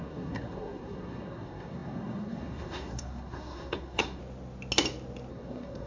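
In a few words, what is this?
ratchet wrench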